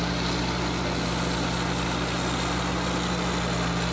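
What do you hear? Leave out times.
Tamco S7000 tracked combine harvester running steadily while it cuts and threshes standing corn, its diesel engine and threshing machinery giving a constant low drone. The sound grows slightly louder as the machine comes close.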